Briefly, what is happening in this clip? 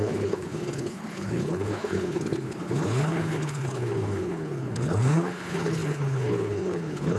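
A 1999 BMW 323is's 2.5-litre straight-six, heard from behind at the exhaust, revved in repeated quick blips, each rising and falling in pitch.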